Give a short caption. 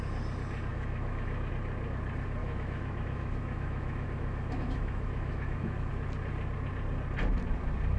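Narrowboat's inboard diesel engine running steadily at low cruising speed, with a few brief low thumps now and then.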